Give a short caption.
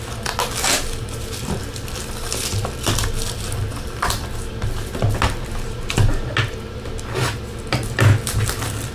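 Plastic shrink wrap being crinkled and torn off a sealed trading-card box, with irregular clicks and taps as the cardboard box is handled.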